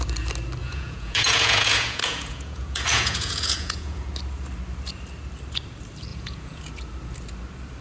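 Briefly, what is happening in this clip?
Lemon-shaped plastic slime container being opened by hand: small plastic clicks.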